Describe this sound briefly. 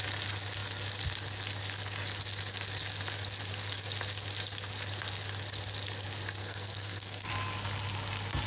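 Chopped onions sizzling in oil in a steel saucepan as they are stirred with a silicone spatula.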